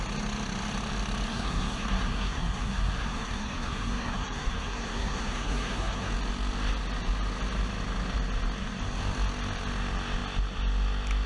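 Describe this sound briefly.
Briggs & Stratton LO206 single-cylinder four-stroke kart engine running at race pace, heard from onboard. Its pitch falls and climbs again a few times as the kart slows and accelerates.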